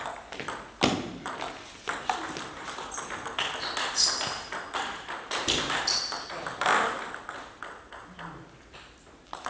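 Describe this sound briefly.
Table tennis ball clicking off rubber bats and the table during a rally.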